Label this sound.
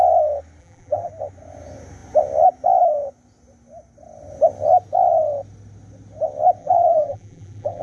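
dove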